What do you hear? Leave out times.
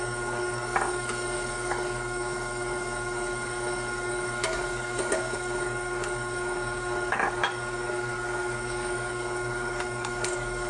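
Ultra wet grinder running with its atta kneader attachment: a steady motor hum while the turning stainless drum tumbles crumbly wheat dough against the kneading arm. A few short, sharp knocks come through now and then.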